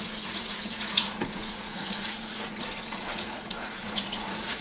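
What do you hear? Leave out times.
Kitchen tap running into a sink, the stream splashing over and through a woven rice-washing basket being soaked before use.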